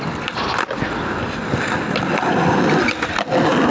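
Skateboard on asphalt: sharp clacks of the board popping and landing about half a second in, a few more clacks, then the wheels rolling over the rough surface through the latter half.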